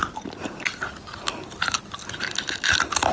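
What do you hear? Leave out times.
A hard sour lollipop being bitten and chewed, with many short, irregular crunches as pieces of the candy crack between the teeth.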